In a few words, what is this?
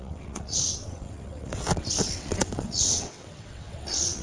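baby bird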